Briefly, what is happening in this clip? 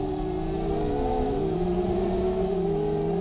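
Brushless motors and 5×4-inch propellers of a 250-size FPV quadcopter, heard from its onboard camera.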